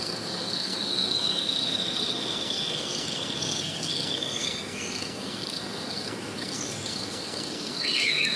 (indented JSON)
{
  "title": "Parque da Cantareira - Núcleo do Engordador - Trilha da Mountain Bike - vi",
  "date": "2016-12-20 08:29:00",
  "description": "register of activity",
  "latitude": "-23.41",
  "longitude": "-46.59",
  "altitude": "851",
  "timezone": "GMT+1"
}